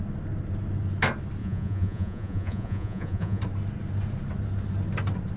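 Twin outboard motors running with a steady low hum, with a few sharp clicks and knocks over it, the loudest about a second in.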